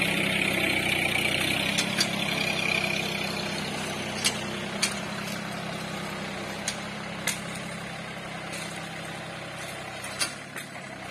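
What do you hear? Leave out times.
John Deere 3028 EN compact tractor's three-cylinder diesel engine running steadily under load as it pulls a duckfoot cultivator through soil.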